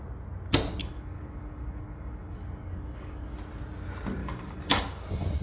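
Sharp handling clicks and knocks, one about half a second in with a smaller one just after and another near the end, over a steady low hum; a faint steady tone runs between the clicks.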